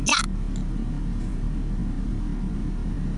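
A single brief vocal sound from the man, less than half a second in, rising slightly in pitch, over a steady low electrical hum and hiss from the recording.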